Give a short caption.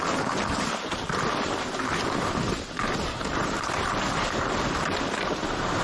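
Skis hissing and scraping over chopped-up, tracked snow on a downhill run, mixed with wind rushing over the microphone, with a few sharp clicks from the skis.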